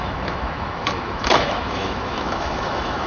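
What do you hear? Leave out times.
Skateboard on concrete: a few light clicks and knocks.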